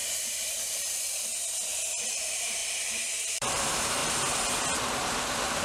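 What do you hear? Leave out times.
Steam hissing from a 2 ft gauge steam locomotive.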